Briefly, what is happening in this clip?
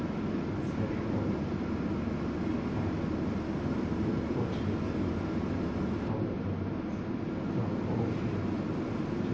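Steady low rumbling background noise with no distinct events, as from a room's ventilation or the recording's own noise, with faint indistinct voices under it.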